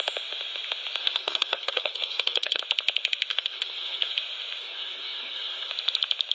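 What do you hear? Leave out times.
Magenta Bat5 heterodyne bat detector output.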